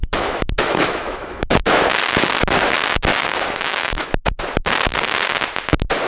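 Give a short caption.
A Klasek Signature Range 196-shot compound fireworks battery with 20 mm tubes, firing straight shots: a rapid, unbroken string of launches and star bursts, many sharp reports close together.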